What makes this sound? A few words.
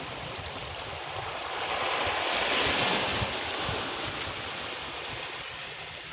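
ocean waves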